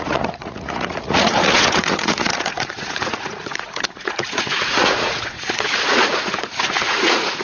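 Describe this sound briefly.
Muddy water sloshing and splashing as a plastic basin scoops it up and throws it out, bailing a ditch by hand.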